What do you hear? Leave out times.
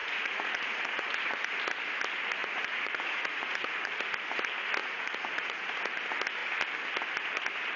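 Concert audience applauding steadily, many hands clapping at once.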